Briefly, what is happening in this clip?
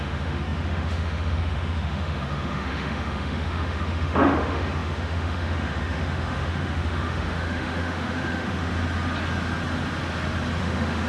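Steady low rumble of heavy engines from road-building machinery and traffic.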